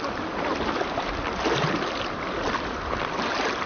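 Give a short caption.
River water rushing and lapping close to the microphone, a steady noisy wash.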